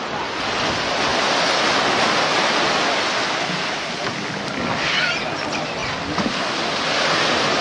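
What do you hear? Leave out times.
Surf breaking and washing onto the beach.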